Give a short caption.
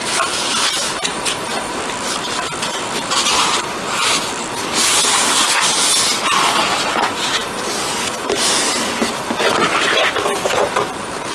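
Hands rubbing and pressing a glued paper strip onto thin grey cardboard, with irregular rustling of paper and card and a few light clicks as the card is handled and folded.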